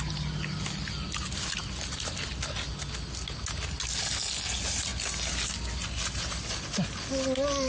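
Close-up eating sounds of people chewing cooked fish by hand: rapid wet clicks and lip-smacks, with a short, slightly falling hummed "mmm" near the end.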